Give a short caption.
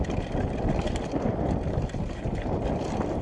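Mountain bike descending a dirt trail at speed: a steady rumble of wind on the microphone and tyres on dirt, with frequent clicks and rattles from the bike over bumps.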